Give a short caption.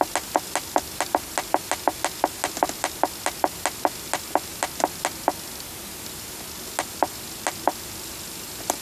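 Buttons on an Autel MaxiDiag Elite MD702 hand-held scan tool clicking as its menus are stepped through: a few separate presses.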